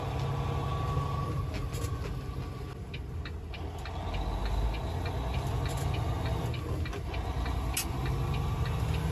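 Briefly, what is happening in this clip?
Glider semi truck's diesel engine heard from inside the cab as the truck pulls away and drives onto the highway. The engine note breaks and changes pitch several times as it goes through the gears.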